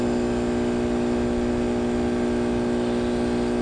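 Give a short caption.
A steady machine hum at one constant pitch, with no rise or fall, like a motor or engine running at fixed speed.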